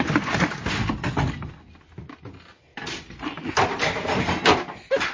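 Stacked plastic buckets, pots and trays rattling and knocking together on a cart as it is pushed along, in two spells with a short pause about two and a half seconds in.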